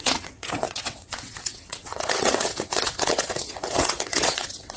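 Small plastic bags crinkling and rustling with irregular small clicks as they are handled, typical of sorting through bags of diamond-painting drills.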